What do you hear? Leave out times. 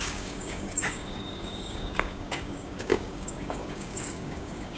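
A dog whimpering in short, high, falling whines, in two brief runs, with scattered light clicks and taps as it jumps at a balloon. Faint overall.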